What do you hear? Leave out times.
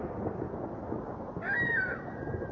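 Hot oil with mustard seeds in an aluminium kadhai sizzles and splutters.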